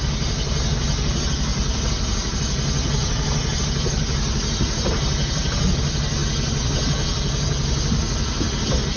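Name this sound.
boat engine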